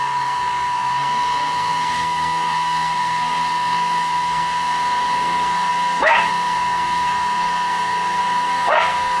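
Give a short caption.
Electric motor and air propeller of an RC airplane converted to a boat, running at steady speed with a high whine.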